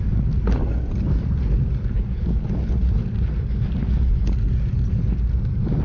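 Heavy wind buffeting on a handlebar-mounted GoPro's microphone while riding: a steady low rumble with a few sharp clicks or knocks, about half a second in and again near the end.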